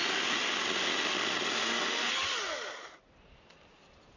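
Greenworks Digipro 40V brushless battery chainsaw running with its chain cutting a dead elm limb, then cutting off about two and a half seconds in.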